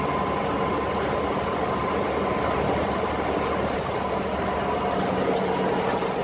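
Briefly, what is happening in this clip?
M35A2 2½-ton army truck driving at road speed, heard from inside the cab: a loud, steady din of engine, drivetrain and tyres.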